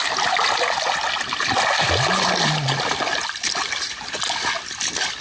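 Shallow river water splashing and trickling around wading boots as a seine net is hauled in and lifted dripping from the water. A brief murmured voice is heard about one and a half seconds in.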